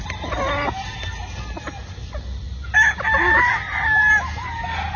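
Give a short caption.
Gamefowl roosters crowing, with clucking between the crows.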